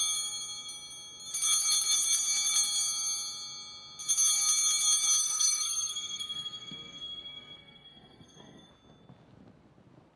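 Altar bells, a cluster of small bells shaken in three rings about two to three seconds apart, each with a fast shimmering tremolo; the last ring fades away over several seconds. They mark the elevation of the consecrated host at Mass.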